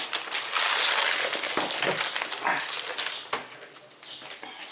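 Thin plastic packaging crinkling and rustling as a laptop is lifted out of its clear plastic bag and the plastic sleeve on its lid is handled; the crinkling thins out in the last second or so.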